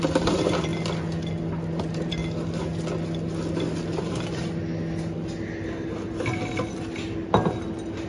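Air-fried potato wedges tumbling out of an air fryer basket into ceramic bowls, with small clinks and clatters of the wedges and basket against the dishes. There is one sharper knock about seven seconds in, and a steady low hum underneath.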